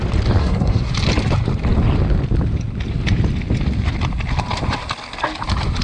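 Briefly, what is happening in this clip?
Wind buffeting the microphone of a camera on a mountain bike rider at speed, with tyres crunching over wet loose shale and rock and a run of clicks and rattles from stones and the bike.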